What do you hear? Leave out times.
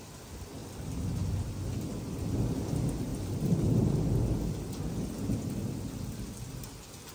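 Heavy rain falling steadily.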